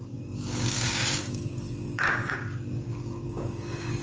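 Dry red lentils poured from a small bowl into a large bowl of dry pulses and rice: a rushing patter of grains lasting about a second, then two light knocks of the bowls. Near the end a second pour of dry grains (broken wheat) begins.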